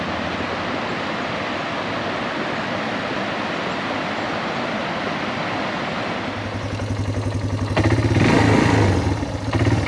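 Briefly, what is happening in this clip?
Engine of a small off-road vehicle running as it is driven.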